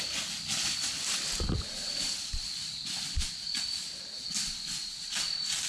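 Footsteps crunching through dry fallen leaves in woodland, with two sharp low bumps about one and a half and three and a half seconds in. A steady high-pitched tone runs underneath.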